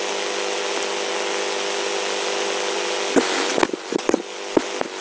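Steady background hum, then four or five sharp clicks of a computer mouse a little past halfway through.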